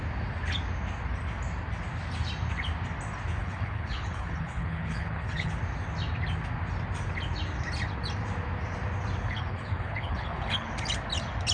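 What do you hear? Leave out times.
Small birds chirping.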